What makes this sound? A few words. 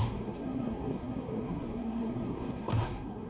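grater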